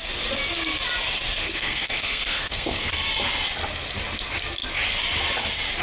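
Mustard-flower pakoras deep-frying in hot oil in a kadhai: a steady sizzle with scattered crackles.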